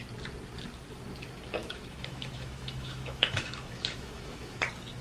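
Close-up eating sounds while chewing chicken wing meat: a scatter of short wet mouth clicks and lip smacks, a few to the second, over a faint steady low hum.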